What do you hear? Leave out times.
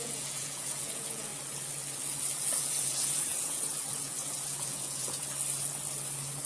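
Hot oil sizzling steadily in a frying pan as roasted chicken tikka pieces are turned and scraped with a silicone spatula, over a steady low hum.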